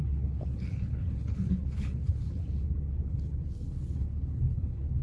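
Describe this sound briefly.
Low, steady rumble of a vehicle engine and road noise as the rig rolls slowly, with a few faint, brief hisses.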